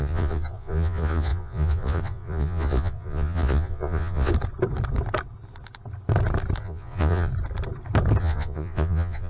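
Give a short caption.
Single outrigger (va'a) canoe under sprint paddling: repeated splashes and knocks of the paddle blade catching the water and water slapping the hull, over a heavy low rumble of wind on the bow-mounted microphone.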